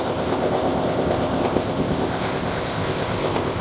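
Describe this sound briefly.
Freight train of multilevel autorack cars rolling past.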